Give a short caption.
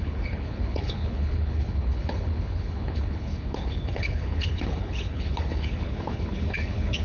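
Tennis balls being struck and bouncing on a hard court: short sharp pops at irregular intervals.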